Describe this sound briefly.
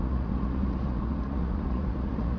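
Car driving, heard from inside the cabin.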